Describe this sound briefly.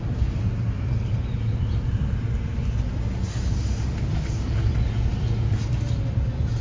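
Steady low road rumble inside a moving car with a window open, with a few small clicks.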